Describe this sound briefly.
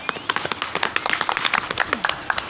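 Disc golf putts striking the chains of a metal basket.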